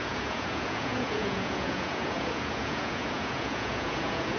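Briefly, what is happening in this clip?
Heavy rain pouring down steadily, an even hiss of rain falling on plants and wet ground.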